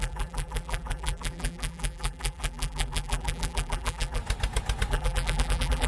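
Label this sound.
tractor engine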